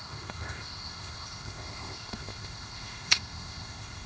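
Low steady outdoor rumble with a single sharp crack about three seconds in, a pop from the wood campfire.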